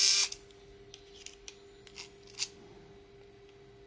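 Electric precision screwdriver's small motor whirring as it backs out an M3 screw, cutting off about half a second in. A few light clicks follow.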